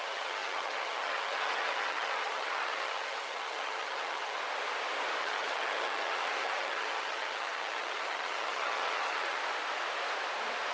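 Steady rush of sea water along the hull and wake of a cruise ship under way, with a hiss of wind, swelling and easing slightly every few seconds.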